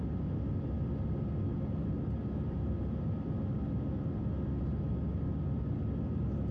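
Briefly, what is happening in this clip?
Cabin noise of an Airbus A320 climbing after takeoff, heard from a seat over the wing: the jet engines and airflow make a steady, even roar with a few constant humming tones running through it.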